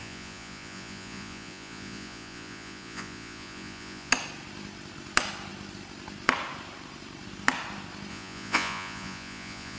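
Felling wedges being driven into the cut of a standing tree: five loud, ringing blows about a second apart, after a fainter first knock, to tip the tree over. A steady low engine hum runs underneath.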